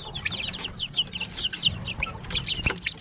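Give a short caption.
A flock of month-old native chicken chicks peeping busily.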